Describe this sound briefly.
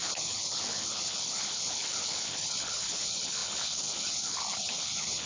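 Steady high-pitched hiss.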